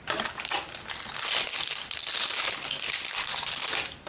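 Foil Yu-Gi-Oh booster pack wrapper crinkling and tearing as it is ripped open. A rapid crackle grows louder about one and a half seconds in and stops near the end.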